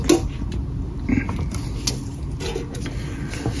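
One sharp click just after the start, then faint light clicks from hands handling a heat press.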